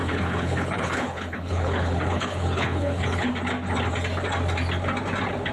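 Excavator engine running steadily under load while the toothed bucket scrapes and knocks through wet soil, with frequent short clanks and scrapes.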